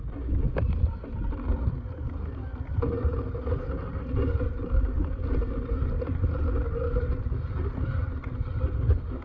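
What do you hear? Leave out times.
Wind buffeting the microphone of a camera mounted on a mountain bike riding over beach sand, a continuous low rumble broken by scattered knocks and rattles from the bike.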